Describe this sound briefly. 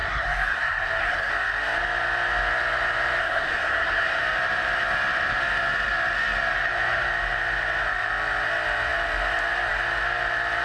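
Winged dirt-track sprint car's engine at high revs, heard on board under a loud steady rushing hiss. Its pitch sags and climbs back several times as the car turns through the corners.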